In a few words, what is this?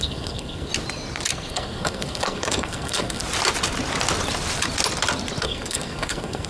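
clicks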